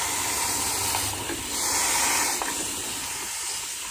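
Shaving brush working soap lather across the face: a steady wet hiss of bristles and foam, a little louder about two seconds in.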